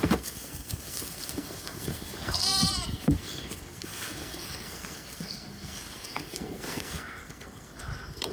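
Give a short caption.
Zwartbles lambs bleating.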